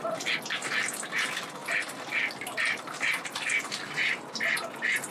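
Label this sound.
duck dabbling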